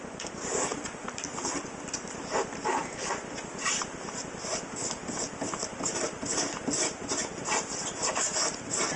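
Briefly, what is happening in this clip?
Wet 600-grit sandpaper rubbed lightly by a latex-gloved hand over a painted helmet, lifting off latex masking fluid from under the paint. Faint, irregular scratchy strokes, a few of them louder.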